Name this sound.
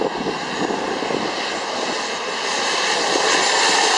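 turboprop airplane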